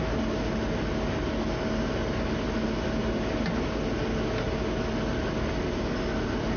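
Okuma Genos CNC lathe running steadily with a constant hum while a threading tool cuts a thread on a spinning brass bar. Two short sharp clicks come about three and a half and four and a half seconds in.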